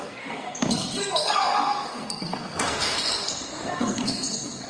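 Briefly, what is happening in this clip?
Basketball game in an echoing gym: the ball bouncing on the hardwood floor, sneakers squeaking as players run and cut, and players' voices calling out.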